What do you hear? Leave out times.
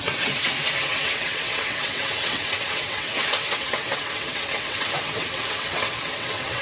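Pork spare ribs sizzling in hot oil in a stainless steel wok.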